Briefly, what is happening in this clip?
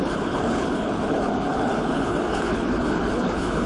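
Toei 5300-series electric train running along the line, heard from inside the cab.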